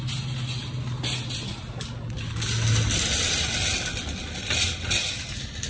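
Wire shopping cart rolling over asphalt, its wheels and basket rattling steadily with repeated surges. A low steady hum runs underneath for the first three seconds.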